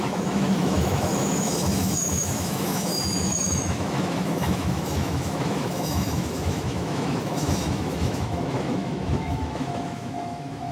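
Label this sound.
train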